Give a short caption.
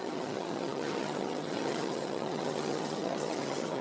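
Double-deck electric suburban train (Sydney Tangara set) running past close by.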